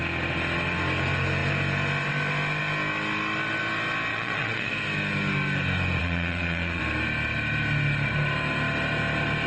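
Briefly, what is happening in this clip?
Stock car's engine heard from inside the cockpit at racing speed.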